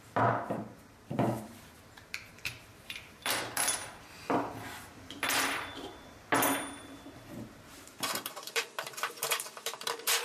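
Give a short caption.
Small clicks, taps and scrapes as hubcaps and wheels are pried off a pressed-steel toy car with a small hand tool.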